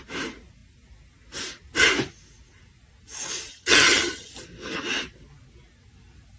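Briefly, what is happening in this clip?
Close sniffing and snorting breaths through the nose, in about ten short bursts.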